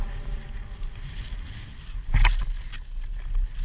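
Mountain bike rolling over a dirt trail, heard through a mounted action camera: a steady low rumble of tyres and wind on the microphone, with a sharp knock from a bump about two and a half seconds in.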